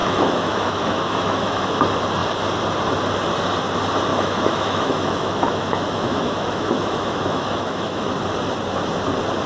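Mutton pieces and ginger-garlic paste sizzling steadily in hot oil in a karahi, with a few sharp clicks of the spatula against the pan as it is stirred.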